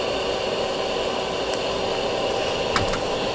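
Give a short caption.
Electric arc welding on steel tubing: a steady hiss with a constant hum, broken by a few sharp clicks.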